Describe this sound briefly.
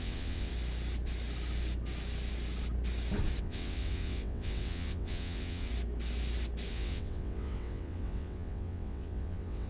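Airbrush spraying paint: a steady air hiss broken by many brief gaps as the trigger is released and pressed again in short strokes.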